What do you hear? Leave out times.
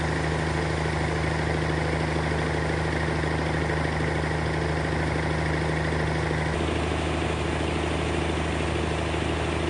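Band sawmill running steadily with a low mechanical hum.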